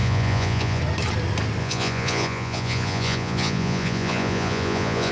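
Instant noodles being stirred with a long metal spoon in a shallow metal pan on the stove, the noodles sizzling steadily, with sharp scrapes and clicks of the spoon against the pan every second or so.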